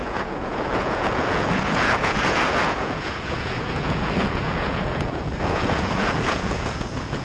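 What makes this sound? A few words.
wind noise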